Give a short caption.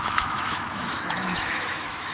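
Outdoor riverbank ambience.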